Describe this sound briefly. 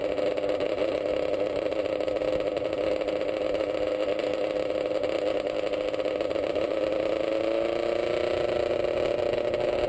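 The on-board vehicle's engine running steadily at low speed, its pitch drifting gently up and down.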